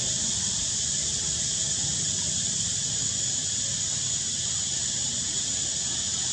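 Steady high-pitched hiss with a thin whine on top, the sound of an insect chorus in the trees, over a low continuous rumble.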